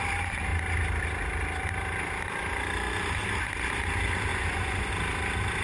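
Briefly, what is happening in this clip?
Go-kart engine running hard, heard from a camera mounted on the kart, its pitch dipping and rising again as the driver lifts and gets back on the throttle through the corners.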